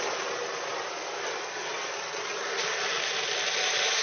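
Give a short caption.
Oxy-acetylene torch flame hissing steadily as it heats a steel spring-mounting ear on an exhaust pipe red hot so it can be bent.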